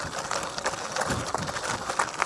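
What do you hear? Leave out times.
Mountain bike rolling over a loose, rocky dirt trail: tyres crunching on gravel and stones, with frequent sharp clicks and rattles as the bike jolts over rocks.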